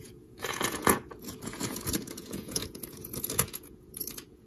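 Plastic bag crinkling and rustling as it is handled, in irregular crackles with small clicks, dying down near the end.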